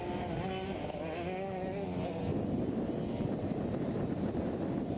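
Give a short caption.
Racing kart engines running hard, heard from onboard: the engine note rises and falls over and over as the kart accelerates and lifts off, with several engine notes overlapping from karts close by.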